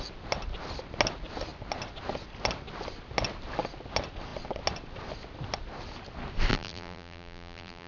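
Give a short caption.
Close handling noise of a landed chub held in the hand: irregular clicks and knocks.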